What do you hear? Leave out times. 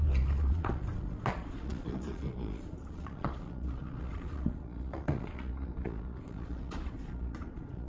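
A utensil mixing seasonings into dry plantain fufu flour in a pan: scattered light taps, clicks and scrapes, over a faint low hum.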